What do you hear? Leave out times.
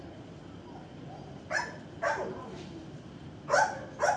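Dogs barking in a shelter kennel block.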